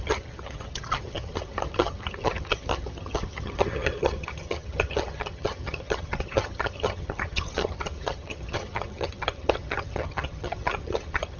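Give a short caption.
Close-miked chewing and wet mouth sounds of someone eating a yangjangpi salad of Chinese glass noodles and sliced vegetables in sauce, a dense run of small crunches, smacks and clicks.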